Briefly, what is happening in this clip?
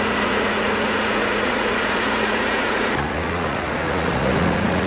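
Caterpillar wheel loader's heavy diesel engine running steadily under load while it pushes chopped maize silage.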